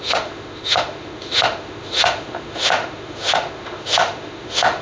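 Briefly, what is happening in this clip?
Kitchen knife chopping cucumber on a cutting board.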